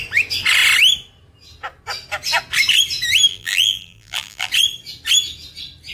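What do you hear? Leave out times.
Javan myna singing a varied run of chirps, falling whistled notes and harsh squawks.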